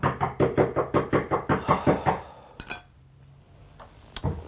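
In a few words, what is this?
door knock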